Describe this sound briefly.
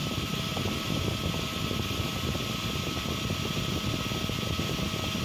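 A few clicks.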